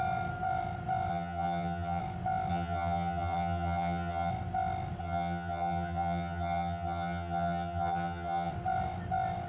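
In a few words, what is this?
level crossing bell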